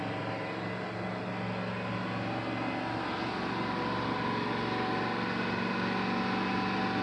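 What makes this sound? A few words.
boat engine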